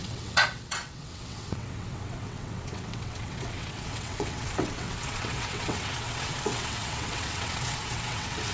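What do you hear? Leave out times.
Diced potatoes and onions sizzling in oil in a frying pan, stirred and scraped now and then with a wooden spatula.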